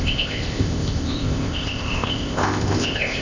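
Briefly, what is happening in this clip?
Nightingale singing: short whistled notes that jump between pitches.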